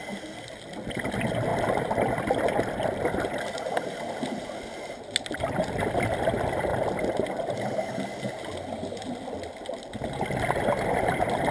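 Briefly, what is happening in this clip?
Scuba diver breathing through a regulator underwater.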